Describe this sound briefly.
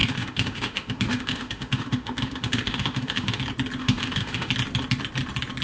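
Fast, continuous typing on a Merisi Dodici mechanical keyboard with Cherry MX Brown switches on an aluminium plate and Linworks Olivetti keycaps: a dense, steady patter of keystrokes.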